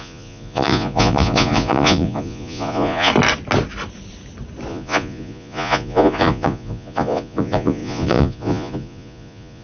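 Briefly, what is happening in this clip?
Light clicks and knocks of tools being handled.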